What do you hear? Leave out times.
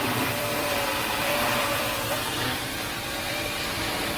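Hexacopter drone's electric motors and propellers buzzing in flight, with a pitch that wavers up and down as the motors adjust speed.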